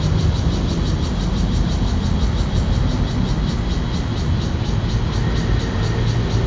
主權里, Hualien City - In large trees
Birdsong, Traffic Sound, Cicadas sound, Fighter flying through
Zoom H2n MS+XY
Hualien County, Taiwan, 29 August 2014